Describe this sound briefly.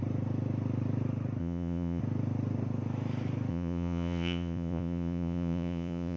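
Motorcycle engine running under way on a ride, heard from the rider's seat.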